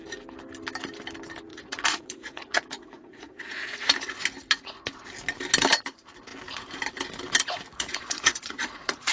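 Tire levers and hands working a rubber tire off the wheel rim of a Xiaomi M365 electric scooter: an irregular run of sharp clicks and clinks with scraping, busiest from about three and a half seconds in.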